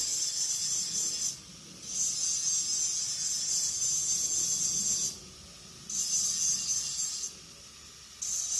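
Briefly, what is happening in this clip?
Angle grinder grinding steel.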